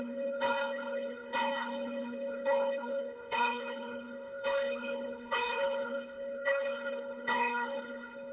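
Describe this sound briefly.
Church bell ringing for noon.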